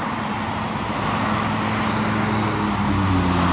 Soundscapes > Urban
Traffic from bridge highway A27 afternoon HZA
iPhone 16 stereo recording of cars passing beneath a bridge/viaduct. Lots of cars, afternoon.
road, traffic, highway, cars